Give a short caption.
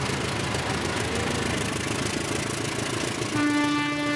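CC 203 diesel-electric locomotive's engine running hard as it pulls a passenger train past at close range, in the smoky 'kobong' condition that the uploader takes as a sign that the locomotive is not healthy.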